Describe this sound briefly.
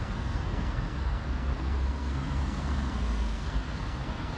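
Steady road traffic on a rain-wet city street: a continuous hiss of tyres on wet asphalt over a low engine rumble from passing cars.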